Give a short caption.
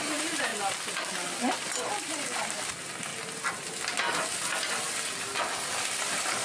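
Batter and green onions for a Korean green onion pancake (pajeon) sizzling steadily on a hot flat-top griddle, with scattered short clicks and scrapes of a metal spatula and knife working the toppings.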